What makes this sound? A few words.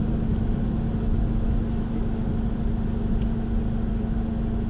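wind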